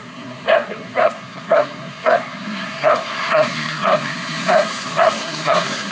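Samoyed puppy giving short, evenly spaced yips, about two a second, about a dozen in all, while excitedly digging at a ball in a hole.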